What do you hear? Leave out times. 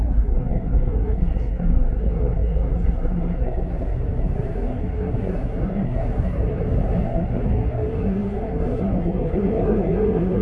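Seoul subway train running: a steady low rumble of wheels on the track.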